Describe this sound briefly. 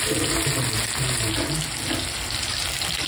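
Pork belly frying on a grill pan: a steady sizzle with scattered small pops.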